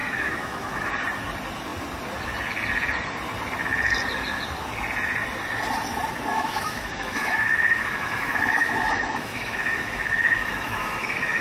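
Insect-like chirping calls repeating about once a second over the steady rush of a small waterfall spilling into a pond.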